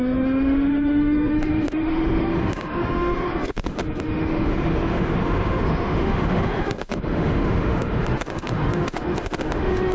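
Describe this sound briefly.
Yamaha R1 inline-four sportbike engine heard from the rider's position over steady wind rush.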